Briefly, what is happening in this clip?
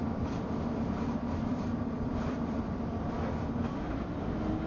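Dennis Dart SLF bus heard from inside the saloon, its engine running hard under way with a whine that climbs and drops in pitch a few times as it accelerates and changes gear. Road noise and frequent body rattles run underneath.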